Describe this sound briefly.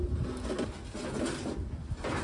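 A heavy cabinet table saw wheeled over dirt and gravel, its metal body rattling and rumbling with several knocks as it bumps along.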